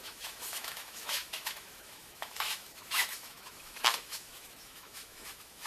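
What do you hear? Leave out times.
Black cord being pulled and tied through the lacing of a fabric handguard heat wrap. It makes short, irregular scratchy rustles and scrapes, about ten of them.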